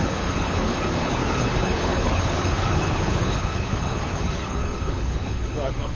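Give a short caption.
Steady machinery hum of a ship's engine control room.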